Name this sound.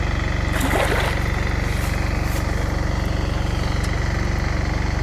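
fish splash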